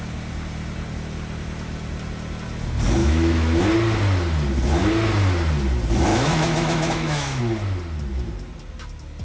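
Honda K-series four-cylinder engine in a K-swapped Civic idling, then revved in a few quick blips from about three to eight seconds in, reaching under 3,000 rpm each time and falling back, before it settles to idle around 1,100 rpm. The revs are louder than the idle.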